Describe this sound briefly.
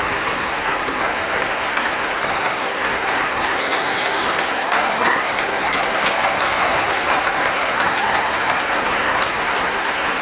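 Concert audience applauding, a steady, even clapping that holds at one level throughout.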